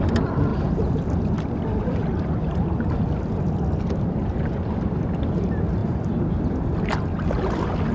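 Wind rumbling steadily on the microphone, swelling louder near the end.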